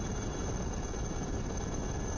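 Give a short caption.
Helicopter in flight: turbine engines and rotors running steadily, a constant high whine over a dense rotor drone.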